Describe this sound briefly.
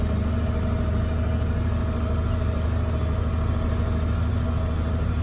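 Tractor engine running steadily under load, heard from inside the cab while it pulls a wheel hay rake.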